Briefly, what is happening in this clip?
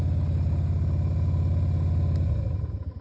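Motorcycle engine running steadily under way.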